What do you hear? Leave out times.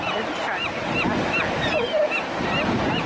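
Surf washing steadily, with birds calling over it.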